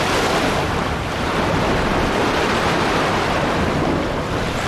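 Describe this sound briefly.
Ocean surf breaking on a beach.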